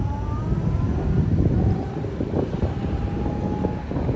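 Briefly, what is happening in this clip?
Wind buffeting the microphone of a moving scooter, with steady road and traffic noise and snatches of voices.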